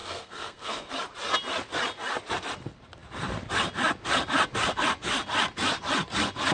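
Hand saw cutting through three branches held together at once, in rhythmic back-and-forth strokes. The strokes pause briefly about two seconds in, then resume louder and steady at about four a second.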